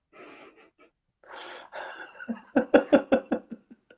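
A man laughing: a couple of breathy exhales, then about three seconds in a quick run of short 'ha-ha' pulses, several a second, that trails off.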